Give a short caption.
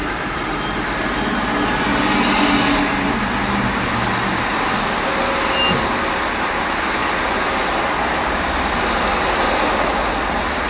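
Road noise from a car driving at highway speed, heard from inside the cabin.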